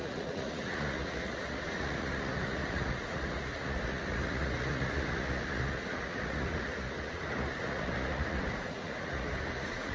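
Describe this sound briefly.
Small surf breaking and washing up a sandy beach as a steady rush of noise, with wind rumbling on the microphone.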